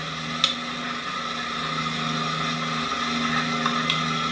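A steady mechanical hum like a running engine, with sharp cracks about half a second in and again near the end.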